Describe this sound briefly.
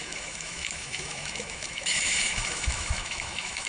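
Scuba diver breathing underwater through a regulator: slow breaths in and out.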